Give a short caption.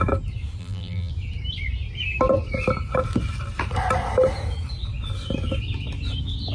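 Rubber mallet knocking on a wooden 2x4 frame, tapping glued dowel joints home: scattered single knocks and quick pairs.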